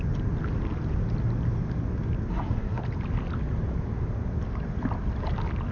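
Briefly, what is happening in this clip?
Water lapping and splashing against a small boat moving over calm sea, with small irregular splashes over a steady low rumble.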